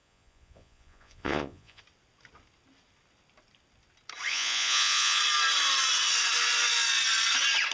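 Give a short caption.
Wood being handled with a few sharp knocks, the first the loudest.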